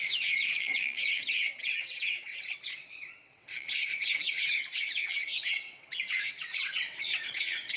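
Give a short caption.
A group of common mynas calling as they fight: a dense, rapid chatter of short calls packed close together.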